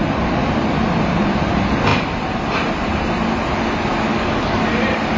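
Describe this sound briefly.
Steady noise heard from inside a car cabin as the car rolls slowly across a ferry's steel vehicle deck.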